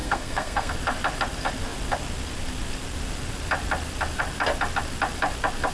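Clacking from the drive chain of a Triumph Speed Triple 1050: a run of sharp, uneven clicks, several a second, with a pause of about a second and a half in the middle. It is a chain fault, not damage to the gearbox or drive.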